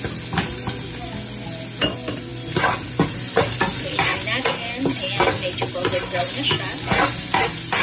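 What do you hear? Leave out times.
Sliced onions sizzling in olive oil in a frying pan, stirred with a spatula that scrapes and taps against the pan, giving many sharp clicks over a steady sizzle.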